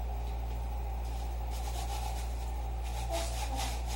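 Sponge scrubbing a drinking glass at the sink, faint strokes that come in about halfway through, over a steady low hum.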